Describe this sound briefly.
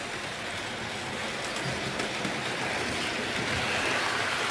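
HO-scale model train, a C57 steam locomotive hauling passenger coaches, rolling over the track.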